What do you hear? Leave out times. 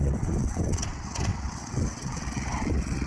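Mini bike's Predator 212 single-cylinder four-stroke engine running as the bike rides in and pulls up, under heavy wind rumble on the microphone.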